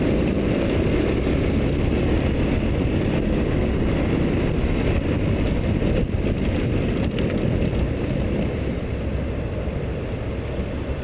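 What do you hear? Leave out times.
Honda SH300i scooter's single-cylinder engine running on the move in city traffic, heavy wind noise rushing over the microphone.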